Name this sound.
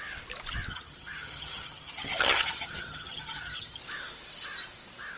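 bird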